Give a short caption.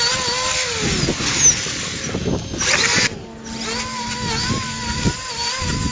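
Battery-powered electric lawn equipment running.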